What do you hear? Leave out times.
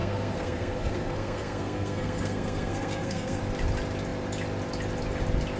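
Small 5 W aquarium water pump and filter running: a steady low hum, with water trickling and dripping back into the tank in scattered small splashes.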